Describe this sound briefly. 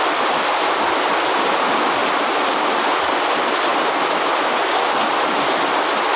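Steady rain falling: a dense, even hiss of many drops that holds unchanged throughout.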